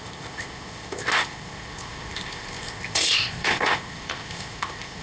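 Hands washing vegetables in a stainless steel bowl of water: a few brief splashes and clinks against the bowl, the loudest about three seconds in.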